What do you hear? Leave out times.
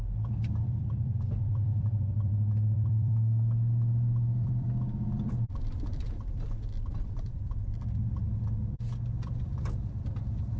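Chevrolet Suburban driving, heard from inside the cabin: a steady low engine drone with road noise.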